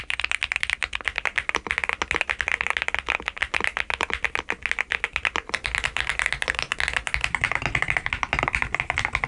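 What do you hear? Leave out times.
Steady, fast typing on mechanical keyboards, one after another.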